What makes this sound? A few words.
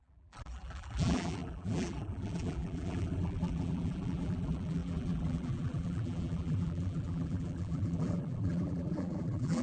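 car engine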